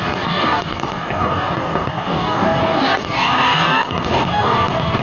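Aerial fireworks shells bursting in quick succession: a dense run of sharp bangs and crackles, with louder reports about two and a half and three and a half seconds in.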